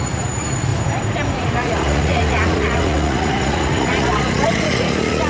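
Indistinct chatter of several voices over a steady low engine rumble from passing traffic, which gets louder about two seconds in.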